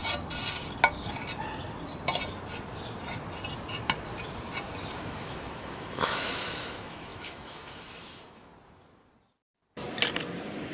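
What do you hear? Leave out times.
Small wire brush scrubbing wet, rust-crusted pressed-steel toy Jeep body parts in a tub of water, in repeated scraping strokes with short pauses. Before that, faint rubbing and clicking of hands on the rusty metal.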